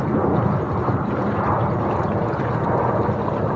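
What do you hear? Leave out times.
Electric trolling motor rated at 55 lb thrust humming steadily while the twin aluminum canoe moves, with water rushing and lapping against the hulls.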